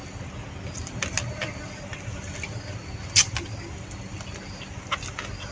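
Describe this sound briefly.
A man eating grilled field rat with chopsticks from a bowl.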